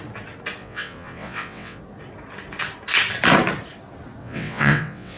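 Small plastic clicks and taps of a GoPro Hero 8 action camera being handled and turned over, with two louder clacks about three seconds in and another about four and a half seconds in.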